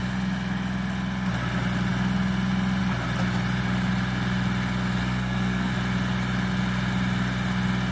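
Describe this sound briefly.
John Deere tractor's diesel engine running under load while pulling a cane-laden trolley through a wet, muddy field.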